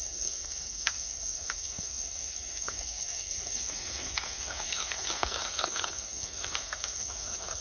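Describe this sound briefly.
Steady high-pitched chorus of insects, with a few faint ticks and rustles.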